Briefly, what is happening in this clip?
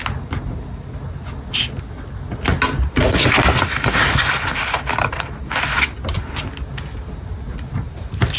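Soft paper rustling and crinkling with light ticks and taps as small star stickers are picked up and pressed onto a planner page lying on a crinkly sheet.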